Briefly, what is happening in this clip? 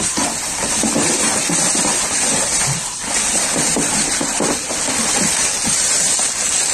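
Plastic wrapping crinkling and a cardboard carton rustling as a boxed water heater is handled and lifted out, with irregular crackles and small knocks over a steady hiss.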